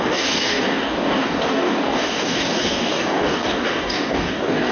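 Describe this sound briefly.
Passenger train carriages rolling past on the tracks with a steady rumble and clatter.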